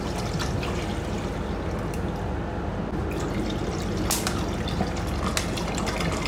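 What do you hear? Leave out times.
Water poured from a plastic bottle into an empty nonstick pot.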